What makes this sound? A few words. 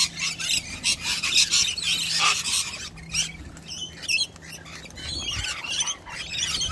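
parrots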